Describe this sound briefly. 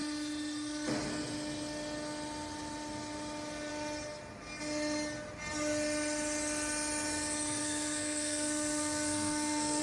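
CNC router spindle running at a steady high whine as its bit carves letters into a wooden board.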